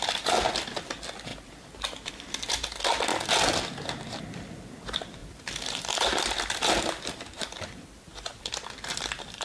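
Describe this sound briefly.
Foil trading-card packs being torn open one after another.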